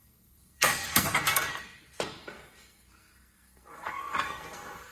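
Expert ratchet giving way under about 750 foot-pounds of load: a sudden loud metal bang about a second in, a clatter of knocks, then a second sharp bang, and a softer rattle near the end.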